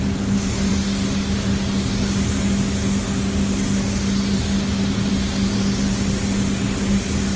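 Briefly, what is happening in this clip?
Rongpeng R802 gravity-feed air spray gun hissing as it lays paint on a car panel, the hiss swelling and fading with each pass, over the steady hum of the spray booth's ventilation.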